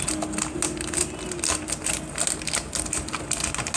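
Clear plastic wrapping crinkling and crackling in quick, irregular clicks as hands pull it open, with a sharper crackle near the end.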